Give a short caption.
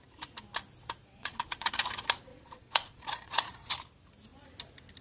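Plastic parts of a Nikon Coolpix P900 lens barrel clicking and knocking as they are handled and pulled apart. Many sharp clicks come in quick runs.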